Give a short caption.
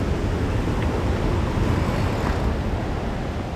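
Steady rushing wind buffeting a GoPro's microphone while riding an e-mountain bike, heavy in the low end.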